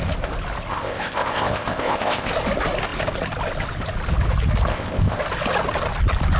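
Water sloshing and trickling, with a few dull low thumps about four, five and six seconds in.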